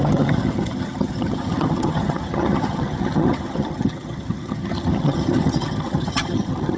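Chevrolet Astro van's 4.3-litre V6 running under load as the van crawls over a rocky gravel slope, with stones crunching and clattering under the tyres and a sharp knock about one and a half seconds in and another near the end. Mixed in is the noise of a linkage bar rubbing on the main pulley, which the owner puts down to worn-out motor mounts.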